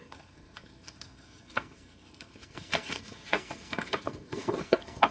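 Rustling and crinkling of K-pop album contents being handled: a string of short, irregular rustles starting about two seconds in, the loudest one near the end.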